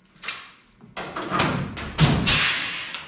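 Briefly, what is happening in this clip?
Pneumatic air riveter setting pop rivets through a race car's fender panel.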